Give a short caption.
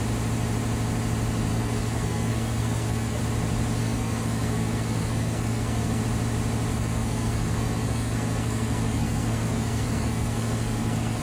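Ship's engine running with a steady low drone that holds the same pitch and level throughout.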